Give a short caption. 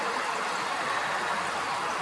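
Shallow stream flowing over stones: a steady, even babble of running water.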